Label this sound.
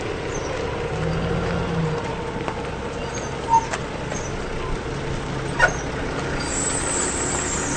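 forklift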